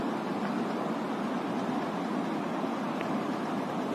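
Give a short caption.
Steady rush of a fast glacial meltwater stream running over rocks.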